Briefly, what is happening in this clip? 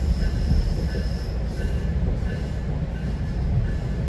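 A GO Transit passenger coach running at speed, heard from inside: a steady low rumble of wheels on track.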